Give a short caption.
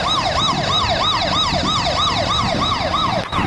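Traffic noise from a packed crowd of motorcycles.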